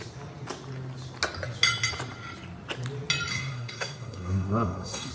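Cutlery clinking against a ceramic dinner plate several times, in sharp separate clinks.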